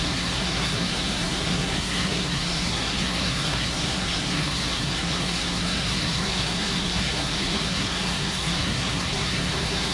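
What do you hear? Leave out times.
P-51 Mustang's liquid-cooled V-12 engine droning steadily in flight, heard from inside the rear cockpit.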